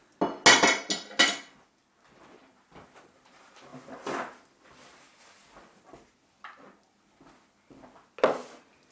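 Ceramic plates clattering as one is set down on a counter against another, a quick run of sharp clinks about half a second in. Softer knocks and handling of dishes and utensils follow, with another clatter near the end.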